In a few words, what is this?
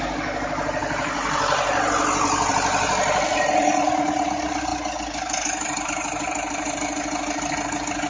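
tractor engine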